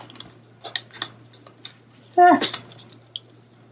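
Paper sticker being peeled from its backing and handled, a few light crinkles and clicks of paper. About two and a half seconds in comes a short voiced sound falling in pitch, the loudest thing.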